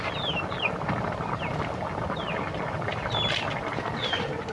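A wok of fish stew boiling hard, a steady bubbling hiss, while a bird repeatedly gives short falling chirps, about two a second.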